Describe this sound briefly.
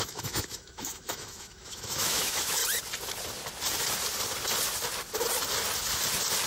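Rustling of fabric and a zipper as a duffel bag is handled and camouflage clothing is pulled on.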